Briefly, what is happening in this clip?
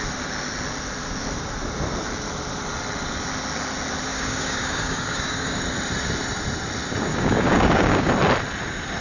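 Align T-Rex 450 Pro flybarless RC helicopter's electric motor and rotor whining steadily while hovering, with strong wind buffeting the microphone.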